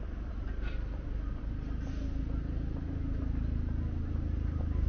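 Busy city street noise: a steady low rumble of road traffic.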